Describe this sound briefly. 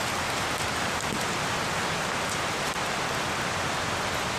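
Campfire crackling with a few scattered sharp pops.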